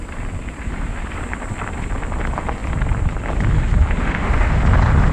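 Bicycle tyres crackling over a gravel road, with wind rumbling on the microphone that grows louder about halfway through.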